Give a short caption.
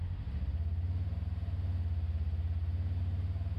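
Polaris General XP4 1000's parallel-twin engine idling steadily while parked.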